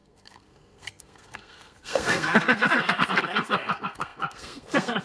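Hearty laughter in rapid pulses breaks out about one and a half seconds in, after a quiet start with a few faint clicks.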